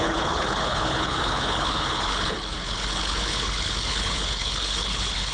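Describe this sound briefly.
A bulldozer's diesel engine running steadily.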